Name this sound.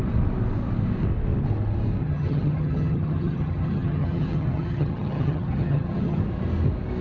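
car engine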